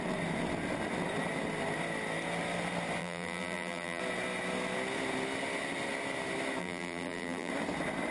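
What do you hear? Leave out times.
Dirt-track USMTS Modified race car's V8 engine heard from inside the car at racing speed, its pitch rising and falling over and over as the driver throttles on and off around the oval. A steady high whine runs under it.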